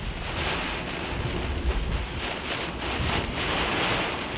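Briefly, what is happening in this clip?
Heavy wind-driven rain pounding a pickup truck, heard from inside the cab, in the damaging winds at the apex of a bow echo.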